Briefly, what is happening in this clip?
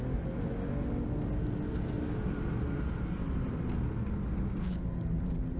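Porsche 997 GT2's twin-turbocharged flat-six heard from inside the cabin under hard acceleration, its pitch climbing and dropping back again and again with throttle and gear changes. A few sharp clicks are heard along the way.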